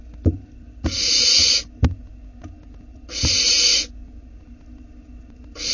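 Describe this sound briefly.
Barn owl nestlings giving hissing begging calls.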